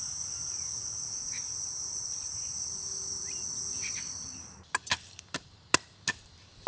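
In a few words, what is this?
insects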